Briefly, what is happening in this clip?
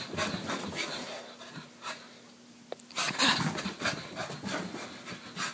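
Soft-Coated Wheaten Terrier panting in quick, uneven breaths while it runs about.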